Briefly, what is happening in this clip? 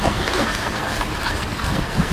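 Wind buffeting the microphone in uneven gusts, over the wash of sea water against the jetty.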